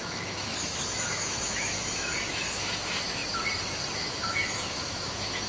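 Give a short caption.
Dawn chorus: scattered bird calls and chirps over a steady, high, pulsing insect trill.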